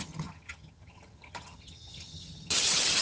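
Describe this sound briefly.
A knock and a few clicks as the live blue crabs' shells are handled in the sink.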